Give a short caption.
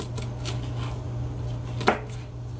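Chef's knife slicing sweet peppers on a plastic cutting board.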